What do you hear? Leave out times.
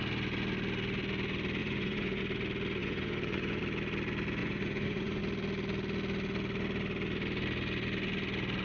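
A small fishing boat's engine running steadily while the boat is under way, an even, unchanging engine note.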